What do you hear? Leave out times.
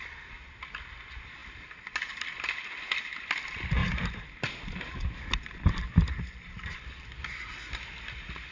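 Ice hockey play heard from a skating player's camera: skate blades scraping the ice and sharp clacks of sticks and puck, over a low rumble of movement on the microphone.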